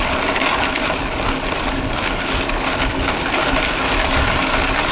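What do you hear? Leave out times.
Mountain bike rolling along a dirt road: a steady gritty hiss of tyres on gravel.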